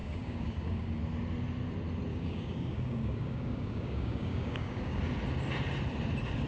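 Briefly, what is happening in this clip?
Road traffic moving across a railroad crossing: cars and a pickup towing an open utility trailer drive over the tracks, the engine and tyre noise slowly growing louder.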